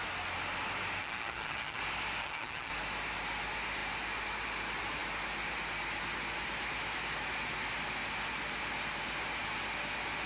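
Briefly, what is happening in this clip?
Sawmill band saw running and cutting through a teak log: a loud, steady rush of sawing noise over a low motor hum.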